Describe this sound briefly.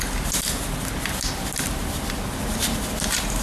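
Irregular light clicks and rustles of fingers handling rubber bands and a small plastic C-clip on the pegs of a plastic loom board.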